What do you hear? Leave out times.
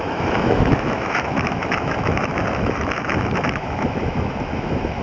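Small surf breaking and washing in the shallows, with wind buffeting the microphone.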